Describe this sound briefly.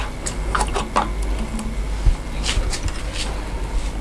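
Scattered light clicks and scrapes of plastic printer parts being handled: an Epson ink damper with a syringe fitted to it, knocking and rubbing against the tubes and carriage.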